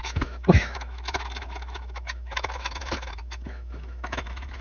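Light, irregular clicks and taps of plastic parts being handled and pressed together as a Simpson 270 analog multimeter's case and inner panel are reassembled, with one louder tap about three quarters of a second in.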